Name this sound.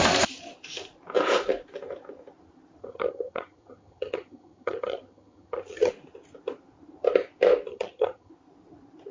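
sewing machine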